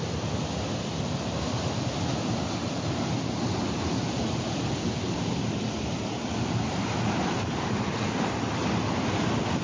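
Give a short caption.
Basaseachi Falls in full rainy-season flow: white water rushing steadily through a rock chute and pouring over the lip of the falls.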